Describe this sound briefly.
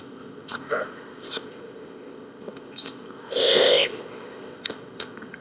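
A person quietly chewing a spoonful of oatmeal.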